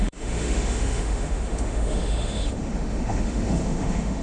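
Steady road and engine noise inside a moving minibus, with wind rushing on the microphone. The sound cuts out for an instant near the start, and a brief high tone sounds about two seconds in.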